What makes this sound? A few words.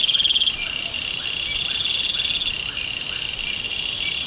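crickets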